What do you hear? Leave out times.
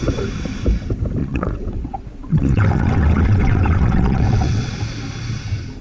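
Scuba diver breathing underwater.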